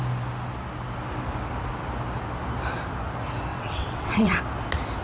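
Insects in the forest keep up a steady high-pitched buzzing chorus. A brief short call is heard about four seconds in, and a sharp click comes just after it.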